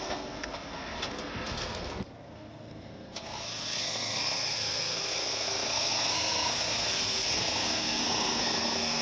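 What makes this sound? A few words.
RC helicopter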